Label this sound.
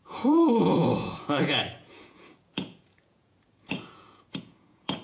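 dishes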